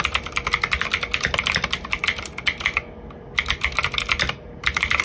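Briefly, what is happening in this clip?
Typing on a PICTEK 60% wireless mechanical keyboard with clone blue switches.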